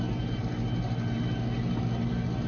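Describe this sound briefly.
Tractor engine running steadily at an even pitch while pulling a wheel hay rake through cut hay.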